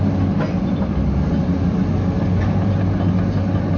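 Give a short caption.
Heavy diesel engines of a crawler excavator and a Komatsu D85EX bulldozer running under load in a steady drone, with scattered metal clanks and knocks from the working machines.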